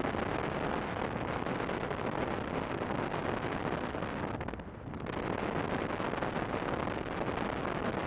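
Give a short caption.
Steady wind and road noise from a car travelling at about 70–80 mph, with wind buffeting the microphone.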